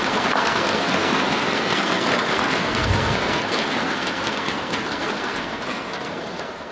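Crowd noise in a badminton arena, a dense, steady din that fades gradually toward the end. A sharp click comes about half a second in, and a short low thump about three seconds in.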